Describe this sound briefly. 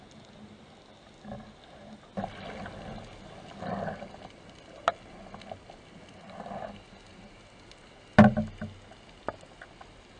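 Sound heard underwater through a camera housing.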